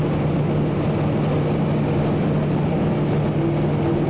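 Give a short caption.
Claas Lexion combine harvester running steadily at working speed while unloading corn through its unloading auger into a grain cart alongside: a loud, even mechanical drone with a strong steady low hum.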